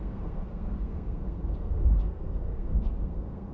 Trégastel, France - Wind From Inside a chimney vent
Des vent violent entendus depuis l'intérieur de la cheminée.
Wild wind from inside a chimney vent.
/Oktava mk012 ORTF & SD mixpre & Zoom h4n
4 March 2015, 22:36